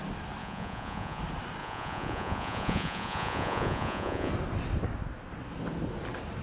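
Outdoor street background noise: a low rumble that swells about halfway through, then eases.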